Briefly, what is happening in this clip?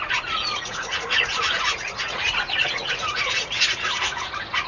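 European goldfinches twittering, a continuous stream of short, high chirps and trills.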